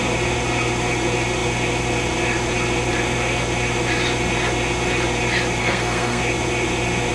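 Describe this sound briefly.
Low, steady mains hum from a running Admiral 24C16 tube television whose programme sound is not working.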